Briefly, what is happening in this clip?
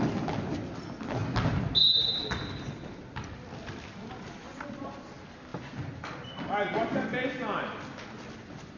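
Basketball game in a gym: a basketball bouncing on the hardwood floor, short high sneaker squeaks, and players' and onlookers' voices calling out, all echoing in the hall.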